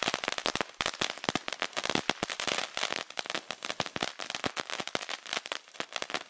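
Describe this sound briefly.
Karpagaraja Sharp Shooter ground firework going off with rapid, dense crackling as it sprays sparks.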